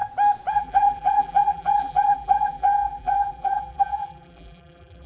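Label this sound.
zebra dove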